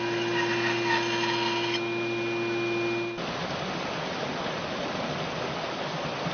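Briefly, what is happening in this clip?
A bandsaw runs with a steady hum as it cuts a stack of two taped-together wooden pieces.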